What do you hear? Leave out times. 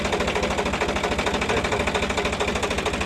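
Swaraj 744 tractor's diesel engine idling close by, a steady, fast, even pulsing.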